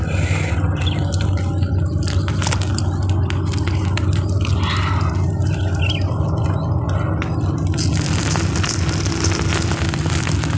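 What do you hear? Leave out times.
Small fire of burnt straw smouldering under fish roasting on sticks.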